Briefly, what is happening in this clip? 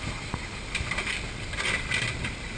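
Rail-mounted bobsled coaster sled running along its steel track.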